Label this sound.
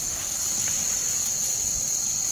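insects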